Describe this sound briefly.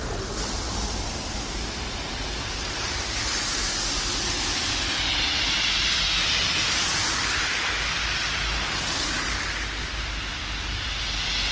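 Street traffic.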